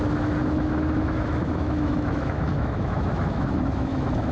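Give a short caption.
KTM RC 390's single-cylinder engine running hard at high revs, heard from a camera mounted on the bike.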